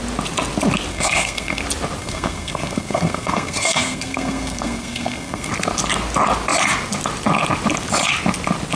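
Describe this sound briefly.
Chihuahua eating brown rice moistened with meat drippings from a small glass bowl: steady wet chewing and smacking.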